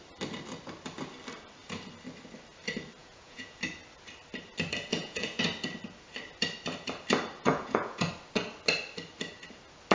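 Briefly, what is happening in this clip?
Martini glass clinking against a ceramic plate as its rim is worked for a chocolate rim.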